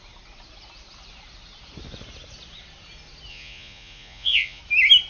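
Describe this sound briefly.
Male rose-breasted grosbeak singing.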